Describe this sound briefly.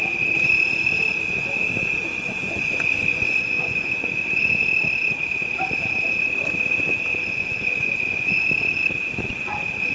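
Cricket trilling steadily, one unbroken high-pitched tone that swells and eases slightly in loudness.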